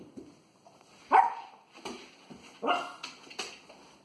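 Small dog barking in short, sharp bursts while it plays with a rope toy: a loud bark about one and a half seconds in, then another loud one and a softer one near the end, with small scuffling sounds between.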